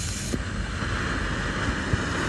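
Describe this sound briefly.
Happy Boom 'Open Sesame' ground fountain firework spraying sparks with a steady hiss.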